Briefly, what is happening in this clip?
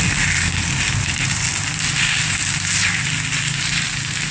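Takoyaki batter sizzling and crackling in the wells of an electric takoyaki plate as a bamboo skewer turns the balls, with scattered small crackling clicks over a steady hiss.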